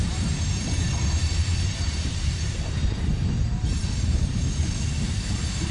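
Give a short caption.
Freight cars of a passing freight train, covered hoppers and boxcars, rolling steadily by on the rails with a continuous loud wheel-and-rail rumble.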